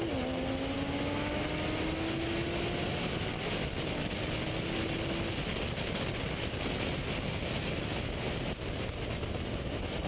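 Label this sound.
car engine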